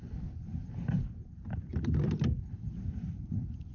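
Knocks, clicks and rattling of gear being handled on a plastic kayak as a hook is worked out of a fish in a rubber-mesh landing net. The loudest clatter comes about two seconds in, over a low, uneven rumble.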